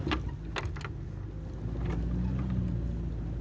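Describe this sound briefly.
Small petrol engine running steadily.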